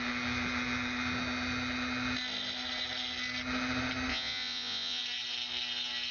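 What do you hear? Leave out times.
Dremel 300 rotary tool running at mid speed with a steady high whine, its bit grinding and melting through a plastic model-kit panel.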